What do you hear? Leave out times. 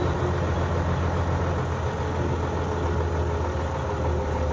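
Nissan Diesel 7E city bus's diesel engine and drivetrain heard from the cabin floor while under way, the engine pitch rising and falling.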